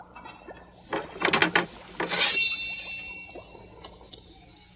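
A steel knife blade being sharpened: several rasping scrapes, then one long drawn stroke that ends in a ringing metallic shing lasting about a second.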